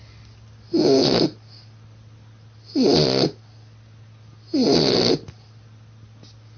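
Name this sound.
dog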